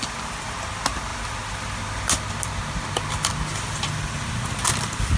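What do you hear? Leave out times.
Sharp plastic clicks and snaps, about eight of them spread out.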